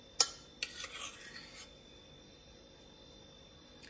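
A metal fork clicks sharply twice against a ceramic plate, about half a second apart, then scrapes briefly as raisins are pushed off onto a crepe.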